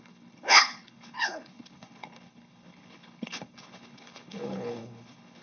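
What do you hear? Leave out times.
German shepherd puppies jostling at a food plate.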